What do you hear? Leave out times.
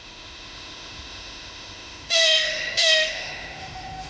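ЭГ2Тв Ivolga electric multiple unit sounding its horn.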